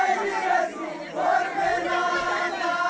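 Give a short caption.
A group of men singing a Pahadi folk chant together in long held notes, mixed with crowd chatter.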